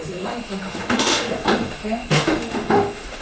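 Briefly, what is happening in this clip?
Indistinct talk of several people, broken by a few sharp clicks and clatters of objects handled on a table.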